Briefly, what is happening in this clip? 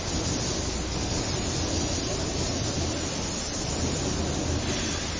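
Steady hiss with a faint, uneven low rumble and no distinct events.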